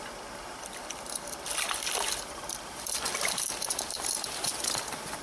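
Water splashing and sloshing in irregular bursts, typical of a hooked crucian carp thrashing at the surface. It begins about a second in and breaks off suddenly at the very end.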